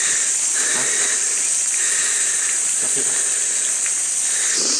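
Garden sprinkler spraying water over flowerbeds: a steady hiss of spray, briefly louder near the end.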